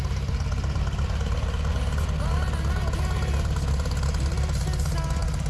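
Engine of a Porsche 356 Speedster-style roadster running at low speed as the car rolls by, a steady low rumble. People are talking in the background.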